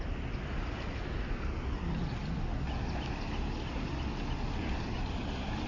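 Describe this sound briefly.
River water rushing steadily, with a few faint clicks.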